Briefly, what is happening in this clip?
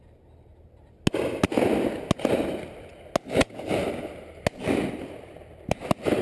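Shotguns firing at driven pheasants.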